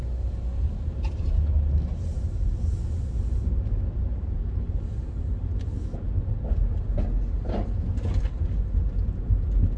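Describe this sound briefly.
Low, steady rumble of a car driving on city streets, heard from the car itself, with a few brief thumps.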